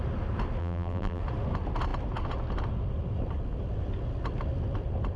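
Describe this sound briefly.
Wind buffeting the camera microphone on a moving bicycle, a steady low rumble, with city traffic going by and scattered sharp clicks.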